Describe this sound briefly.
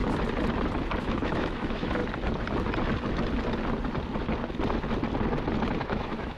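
Mountain bike riding over a rough trail: a dense, steady clatter of tyre crunch and bike rattle, full of small knocks.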